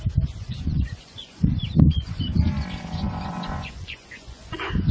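Spotted hyenas feeding on a live Cape buffalo: a run of low, rough animal noises, one drawn-out low call with overtones a little past halfway, and a few faint high bird chirps.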